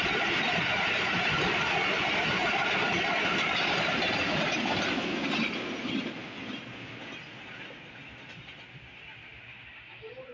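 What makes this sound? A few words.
passenger train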